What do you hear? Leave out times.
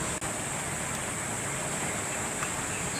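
Steady outdoor ambience: an even rushing noise under a continuous high-pitched hiss, with short high chirping calls in a few brief clusters.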